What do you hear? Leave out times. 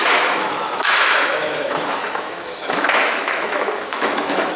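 Foosball table in play: sharp knocks of the ball being struck by the figures and hitting the table, and rods knocking against the table. There are four loud knocks and several lighter ones, each ringing briefly in a large hall.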